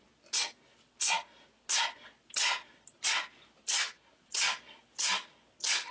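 Beatboxing 't' sounds made with the mouth: a crisp, breathy 't' with no vowel, repeated about ten times at an even pace of about three every two seconds.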